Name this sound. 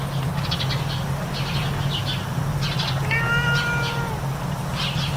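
cat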